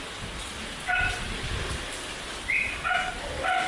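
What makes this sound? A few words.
dog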